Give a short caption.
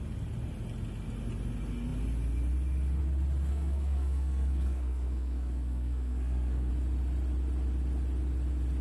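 A WWII Willys Jeep's four-cylinder engine, heard from the driver's seat as the Jeep drives through a flooded channel. The engine runs steadily with a deep rumble.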